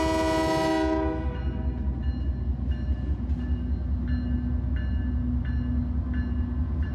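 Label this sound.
freight train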